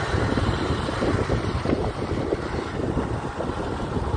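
Boda boda motorcycle taxi running along a dirt road, heard from on board, with wind rushing over the microphone.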